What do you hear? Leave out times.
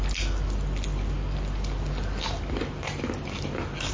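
A person chewing and biting chicken biryani and chicken meat off the bone, eaten by hand. Sharp mouth clicks are scattered irregularly throughout, over a steady low hum.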